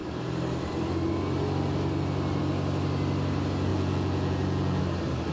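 Forklift engine running steadily under load as it lifts a compact tractor on straps, with a brief dip near the end.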